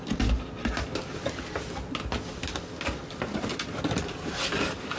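Cardboard box being opened and handled: irregular light taps, clicks and scrapes of the lid and packaging, with a dull thump about half a second in.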